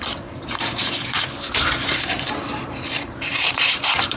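Soft rustling and crinkling of shimmer paper and a double-sided adhesive sheet being handled, with a few short crisp ticks.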